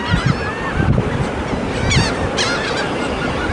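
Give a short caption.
A mixed flock of ruddy turnstones, red knots and small sandpipers calling all at once, a dense chatter of many short, overlapping calls.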